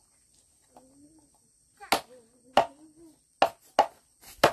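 Hammer striking wood: five sharp knocks at uneven spacing, starting about two seconds in.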